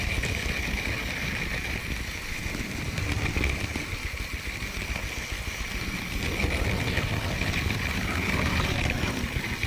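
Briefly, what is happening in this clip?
Model train running along its track, heard from a camera riding on the train: a steady rattle of metal wheels on the rails with a steady high whine.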